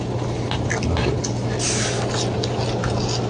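A person chewing a mouthful of cereal in milk, with a few faint clicks of a spoon against a plastic bowl. A steady low hum runs underneath.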